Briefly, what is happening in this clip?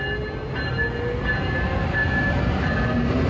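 Siemens ACS-64 electric locomotive pulling out with its passenger cars.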